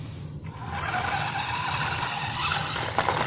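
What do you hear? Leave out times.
Revolt RC stunt car's small electric drive motors and gearboxes whirring in stop-start spurts as it is driven, with its wheels scraping over stone paving.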